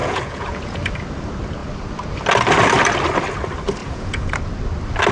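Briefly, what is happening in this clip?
1949 Kiekhaefer Mercury KE7H two-stroke racing outboard being pull-started over and over.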